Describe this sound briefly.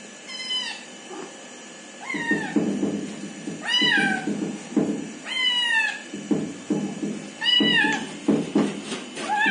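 A cat meowing again and again.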